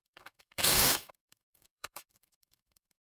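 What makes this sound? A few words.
electric drill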